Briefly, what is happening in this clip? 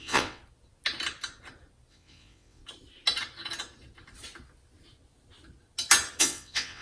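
Scattered light clicks and knocks of an LFD Off Road modular crossbar and the Toyota 4Runner's stock roof rail as the bar is handled and rocked by hand to test its fit.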